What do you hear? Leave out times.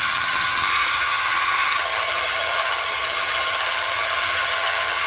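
Escalera electric stair-climbing hand truck's motor and gearbox running, with its chain drive turning: a steady mechanical whir made up of several steady tones.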